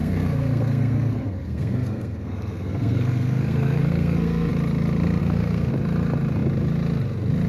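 Motorcycle engine running under throttle while riding. It eases off about one and a half seconds in, picks back up and holds steady, then dips briefly near the end before pulling again.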